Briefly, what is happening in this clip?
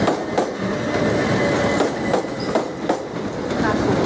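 Electric multiple-unit passenger train running slowly past, a steady rumble with its wheels clicking over a rail joint in pairs, one pair for each bogie.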